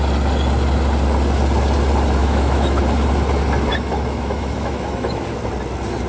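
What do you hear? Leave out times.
Heavy diesel earthmoving machinery running steadily under load, with a deep low engine drone.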